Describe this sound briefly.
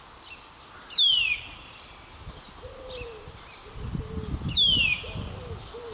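Eurasian nuthatch calling.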